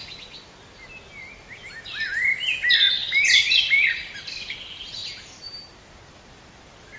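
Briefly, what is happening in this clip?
A songbird singing in long, varied phrases of rapid high notes.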